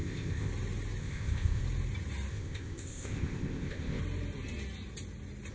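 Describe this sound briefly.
Dump truck's diesel engine running as the tipper bed is raised to unload dirt.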